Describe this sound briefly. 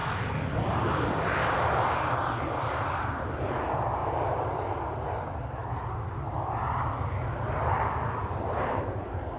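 The twin Pratt & Whitney Canada JT15D turbofans of a Cessna 560 Citation V run at takeoff power through the takeoff roll and lift-off. The jet noise is steady and loud, and its high fan whine fades as the sound grows duller while the aircraft draws away.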